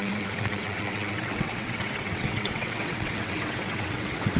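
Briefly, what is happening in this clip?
Small backyard pond waterfall running: water trickling and splashing steadily from a plastic cascade tray and a waterfall lip into the pools below, with a low steady hum underneath.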